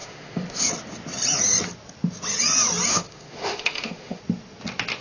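A small servo motor and plastic bracket parts being handled and fitted together by hand: three short rasping scrapes about a half, one and a half and two and a half seconds in, with small clicks and knocks between them.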